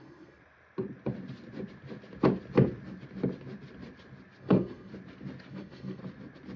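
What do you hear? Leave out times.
A hand screwdriver working on a GFCI receptacle in a wall box: scattered clicks, scrapes and light knocks of the tool and the device against the box.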